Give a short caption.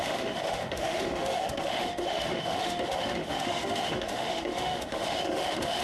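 The engine of a restored New Record dragsaw running with a steady clatter and a string of uneven knocks.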